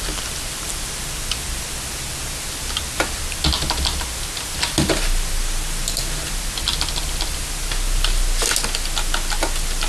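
Scattered, irregular computer keyboard keystrokes and clicks over a faint low steady hum.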